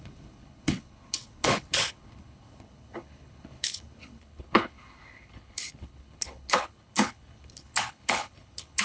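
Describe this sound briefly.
Small neodymium magnetic balls clicking as they snap onto each other and onto the built wall, a string of sharp irregular clicks.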